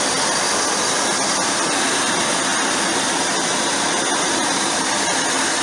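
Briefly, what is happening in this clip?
Two grain augers running at harvest, loading barley from a tipping trailer into the silos: a loud, steady mechanical noise that does not change.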